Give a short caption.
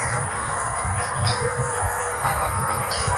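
Riverside ambience: small birds chirping in short calls throughout, over a steady high insect drone and an even rushing hiss.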